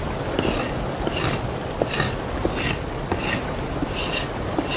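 Serrated back of a survival knife scraping wet bark off a wooden stick in short, even strokes, about one every three-quarters of a second. The damp outer layer is being stripped to leave dry wood for small flames to catch onto.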